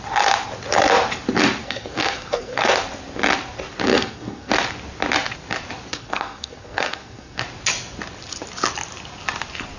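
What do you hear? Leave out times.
Crunchy chewing of dry raw instant noodles.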